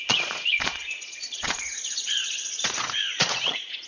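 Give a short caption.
A series of short dull taps, about twenty at irregular intervals, as a small metal pin-like tool is pressed into damp sand. Birds chirp in the background for two stretches.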